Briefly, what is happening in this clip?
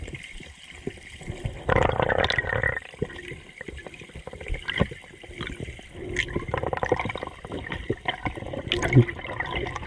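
Muffled underwater sound through a diving camera.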